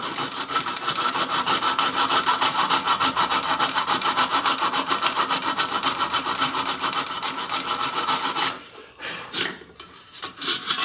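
A small hand file scraping back and forth on the tin-plate body of a toy car in quick, even strokes, smoothing the metal where dents were hammered out. The steady filing stops about eight and a half seconds in, followed by a few lighter scrapes.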